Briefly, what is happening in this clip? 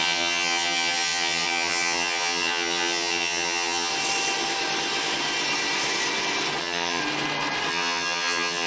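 Steam traction engine running on the belt, its flywheel driving machinery through a long flat belt: a steady mechanical whirr with several steady whining tones.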